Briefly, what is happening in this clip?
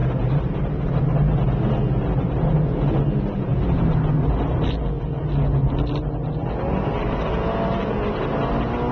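A car engine heard from inside the car on a track lap.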